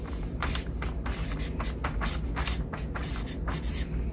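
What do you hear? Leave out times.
Felt-tip marker drawing and writing on chart paper pinned to a wall: a run of short, quick scratching strokes.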